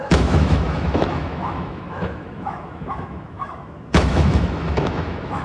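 Aerial firework shells bursting: two heavy booms about four seconds apart, each trailing off in a long rumbling echo, with a few smaller pops between.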